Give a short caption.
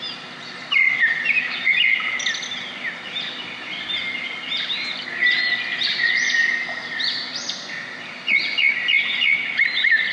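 Several small birds chirping in quick runs of short, high notes, one run after another with brief lulls between.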